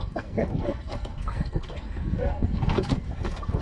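Wind buffeting the microphone over open sea, a steady rumble with scattered short knocks and faint snatches of voice.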